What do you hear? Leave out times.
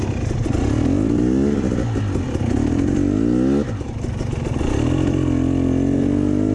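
Dirt bike engine running at low speed over rock, the revs rising and falling again and again as the throttle is opened and closed in short bursts.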